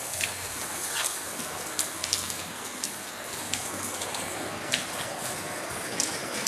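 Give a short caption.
Heavy rain pouring down: a steady hiss with many sharp splats of drops hitting surfaces.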